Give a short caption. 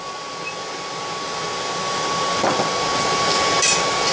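Hand hammer striking a red-hot steel bar on an anvil to straighten it.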